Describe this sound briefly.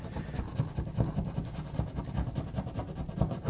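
Small metal scraper scraping softened white adhesive residue off the battery bay of a Samsung Galaxy A20e, a rapid run of scratching strokes.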